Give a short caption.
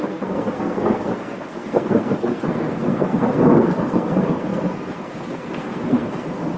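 Thunder rumbling.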